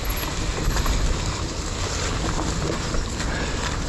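Mountain bike tyres rolling over dry, crushed leaf litter on a dirt trail: a steady rustling crunch with the odd click, under a low wind rumble on the microphone.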